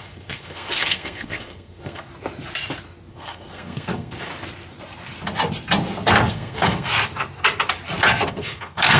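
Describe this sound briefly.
Hand tools working on the steel front suspension of a 1966 Chevy El Camino: irregular metallic clicks, knocks and clanks of a wrench on the shock absorber bolts and lower control arm.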